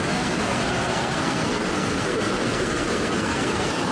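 Shallow rocky river running over rapids: a steady rush of water.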